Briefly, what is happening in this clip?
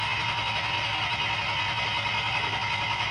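Small engine on the fishing boat running steadily at constant speed, with a fast, even pulsing beat.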